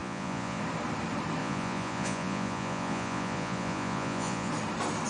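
Steady hum and rush of air from a household fan unit, with a few faint clicks and clinks near the end.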